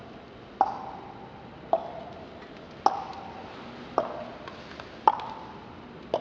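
Percussion struck in a slow, steady beat, about one hit a second. Each hit is sharp and leaves a short ringing tone that dies away.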